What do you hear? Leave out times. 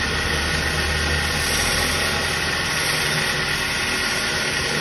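Wood lathe running steadily while a hand-held chisel is held against the spinning wooden workpiece, shaving off chips in a continuous even noise with a faint motor hum underneath.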